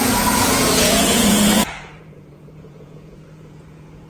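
A loud, steady rushing hiss over a low hum cuts off abruptly about two seconds in. Quiet room tone with a faint steady hum follows.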